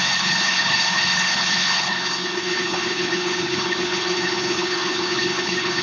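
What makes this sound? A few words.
motorcycle engine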